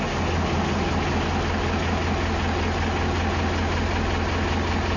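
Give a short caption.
Twin MAN 800 marine diesel engines starting and running in a yacht's engine room.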